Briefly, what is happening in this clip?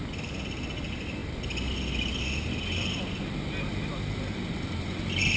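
Insects chirring in stretches, a high buzz that starts and stops several times, over the faint low rumble of a distant off-road truck's engine as it crawls over rocks.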